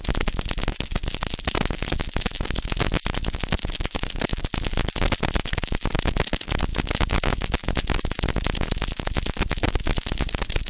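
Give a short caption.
Harsh noise wall: a loud, dense, unchanging wall of distorted static across the whole range, heaviest in the lows, with a constant fine crackle.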